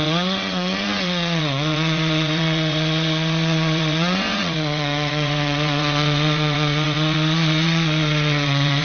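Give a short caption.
Gas chainsaw running at full throttle, cutting through the trunk of a large tree, its pitch dipping again and again as the chain loads in the cut.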